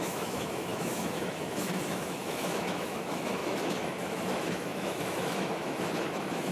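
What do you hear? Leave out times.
Inside an R142 subway car running between stations: a steady rumble of wheels on rail.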